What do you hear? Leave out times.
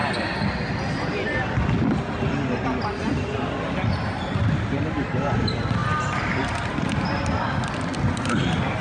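A basketball bouncing on a wooden gym floor, with a steady murmur of voices from players and spectators, all echoing in a large indoor hall.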